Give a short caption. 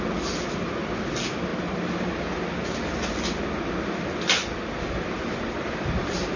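Plastic and foam packing wrap crinkling and tearing in short strokes as it is pulled off a new bicycle's frame.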